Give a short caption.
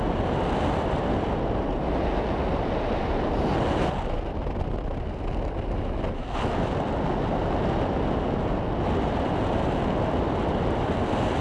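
Airflow buffeting a camera microphone during a paraglider flight: loud, steady wind noise that eases briefly a few times.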